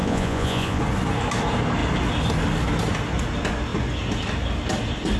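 Scattered light clicks and knocks, about six in all, from hands working at the back of a desktop PC case, handling and plugging in cables, over a low steady hum.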